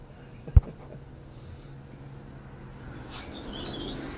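Two dull thumps, one at the very start and another under a second later. Then a faint rising rustle with a brief high squeak about three and a half seconds in.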